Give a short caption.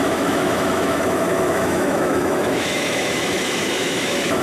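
A large Monarch engine lathe running steadily with the chuck spinning as the tool takes a turning cut on a steel part.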